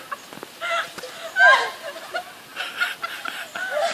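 Chicken-like clucking calls, with one louder squawk that falls in pitch a little under two seconds in.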